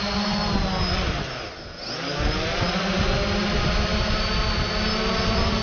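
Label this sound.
quadcopter drone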